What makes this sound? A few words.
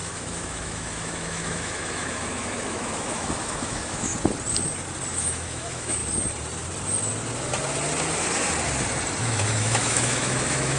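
vehicle engine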